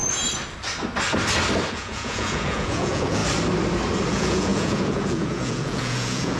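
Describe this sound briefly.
Electric stand-on pallet truck driving along the trailer floor: a steady rolling rumble and clatter, with sharp knocks now and then.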